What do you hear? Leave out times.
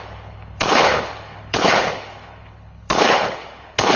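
FN Five-seveN pistol firing 5.7×28mm rounds in a slow, steady string.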